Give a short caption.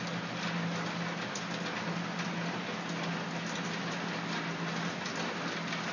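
Steady background hiss with a constant low hum and faint scattered light ticks, like light rain or room noise.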